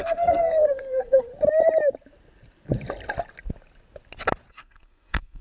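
Seawater sloshing and gurgling around a camera as it dips under the surface, with short knocks and splashes against the housing. For the first two seconds a drawn-out, slightly wavering voice-like note sounds over the water.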